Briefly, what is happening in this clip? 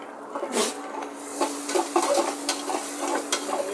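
Metal spoon stirring and scraping in a small cooking pot, clinking against its sides.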